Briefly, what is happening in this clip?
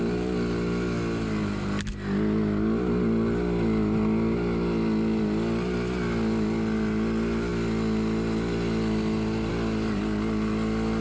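Single-cylinder four-stroke Honda ATV engine running at a fairly steady throttle while riding a rough trail.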